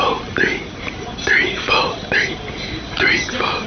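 A man whispering in short phrases close to the microphone, with a few sharp clicks among them.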